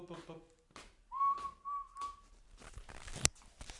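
A person whistling one steady note about a second long, sliding up briefly at the start and broken twice. Near the end, a sharp knock.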